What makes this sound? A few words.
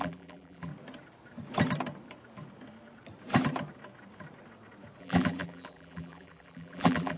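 model aircraft engine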